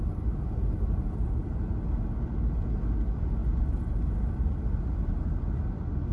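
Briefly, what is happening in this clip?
Steady low rumble of road and engine noise heard inside a moving car's cabin.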